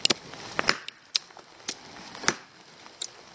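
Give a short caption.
Blade strikes chopping into a rotten stump.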